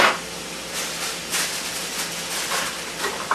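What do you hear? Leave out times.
Vegetables frying in oil in a pan, sizzling steadily.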